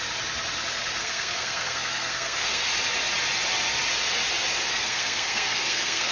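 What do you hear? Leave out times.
Band sawmill running steadily as its blade cuts a large teak beam fed on the carriage.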